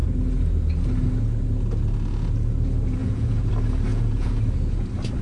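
Fishing boat's engine running with a deep, steady low drone, louder under power, then easing back a little about four and a half seconds in.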